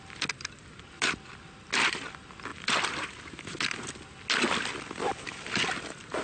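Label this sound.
ice chisel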